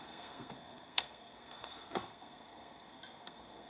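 A few faint clicks, then a short high-pitched key beep from an iCharger 4010 Duo battery charger near the end as its TAB/SYS button is pressed.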